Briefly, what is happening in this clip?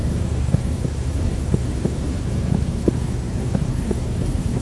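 Steady electrical hum with hiss and faint crackle: the noise of a tape copy's audio track, with no sound of the game itself.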